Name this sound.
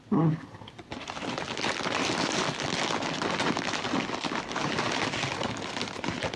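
plastic packaging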